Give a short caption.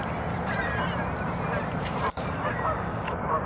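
A flock of honking birds, many short overlapping calls all the way through, over a low steady hum.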